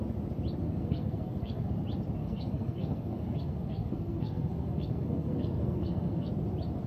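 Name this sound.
bird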